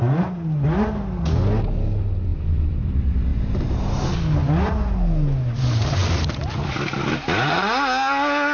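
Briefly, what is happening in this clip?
Race truck's rotary engine revving up and down repeatedly between throttle lifts as it charges down a steep gravel road.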